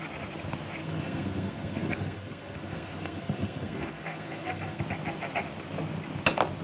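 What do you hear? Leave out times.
A pen scratching on paper as a receipt is written: clusters of faint short scratches over a steady hiss and hum.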